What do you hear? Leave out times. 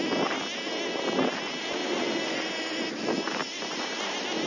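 Small gas engine of lawn equipment running steadily at high speed, its pitch wavering a little.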